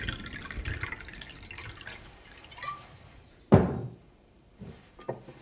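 Wine being poured into a stemmed glass, then a sharp knock about three and a half seconds in, followed by two lighter knocks.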